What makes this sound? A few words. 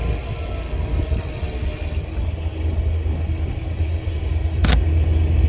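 tractor engine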